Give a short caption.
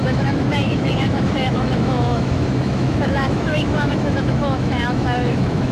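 Tuk-tuk engine running at a steady hum while under way, with road and wind noise in the open-sided cab.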